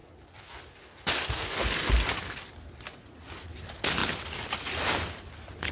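Crunching and tearing of fibrous plantain stalk and dry leaves being broken up among coffee bushes, with leaf rustling: three sudden bursts a few seconds apart, each trailing off over about a second.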